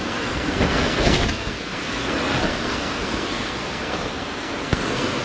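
Steady rush of a mountain stream's water, with a brief louder swell about a second in and a single sharp knock near the end.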